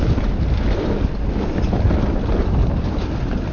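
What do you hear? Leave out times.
Enduro mountain bike riding down a dirt forest trail: wind rushing over the microphone, tyres rolling over dirt and dry leaves, and frequent knocks and rattles from the bike over bumps.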